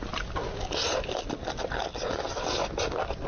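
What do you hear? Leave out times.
Close-miked eating: chewing and biting, with many short, irregular mouth clicks and smacks.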